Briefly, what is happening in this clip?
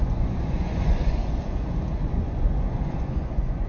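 Road and engine noise from inside a moving car's cabin: a steady low rumble with a few louder bumps.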